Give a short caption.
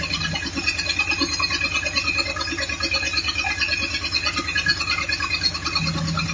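Engine of a 1974 Condor II motorhome idling steadily with its engine cover off, a busy, even mechanical rattle, running pretty good.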